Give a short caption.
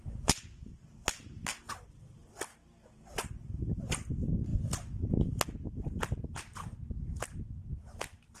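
A six-foot, eight-plait cowhide Australian stockwhip being cracked over and over in a continuous routine.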